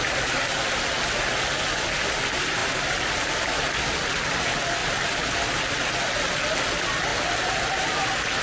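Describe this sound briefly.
A steady rush of falling water from an indoor water feature, with faint voices of other people in the background.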